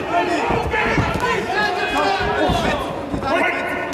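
Arena crowd noise with faint shouting voices, and a few dull thuds of gloved punches landing.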